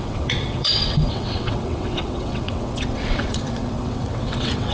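Someone chewing a mouthful of stewed rabbit backstrap, with scattered small mouth clicks and a sharper click about a second in.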